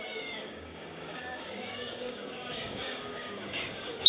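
Crowd and skaters' voices in a gymnasium, many people talking and calling out at once.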